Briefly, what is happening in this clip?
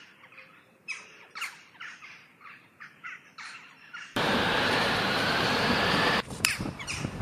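Birds chirping and calling in short, scattered notes.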